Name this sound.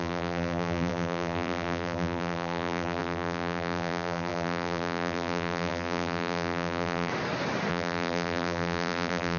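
floodwater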